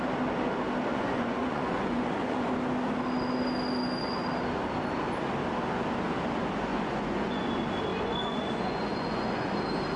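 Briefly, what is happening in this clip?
Madrid Metro train pulling into the station, a loud steady rumble of wheels on the rails.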